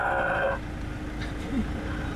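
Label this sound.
megaphone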